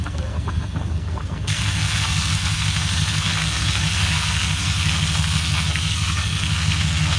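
Catfish fillets frying in hot peanut oil in a saucepan: a steady sizzling hiss that gets louder about one and a half seconds in, over a low steady rumble.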